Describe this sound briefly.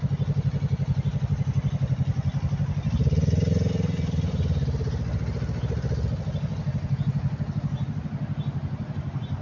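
Suzuki GSX-R's inline-four through a Leo Vince GP Corsa full exhaust, idling with an even low pulse.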